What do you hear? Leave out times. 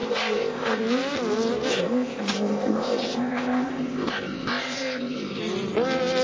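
Several off-road race trucks and buggies running hard on a dirt track, their engines overlapping and revving up and down as they accelerate through and out of the turns.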